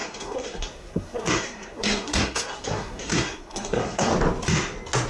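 Paintball markers firing: irregular sharp pops and knocks, a few a second, some close and loud, others fainter and further off.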